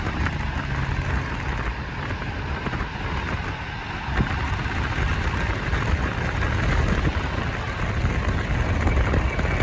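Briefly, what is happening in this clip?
Steady road noise of a car driving along: a deep tyre rumble with rushing wind.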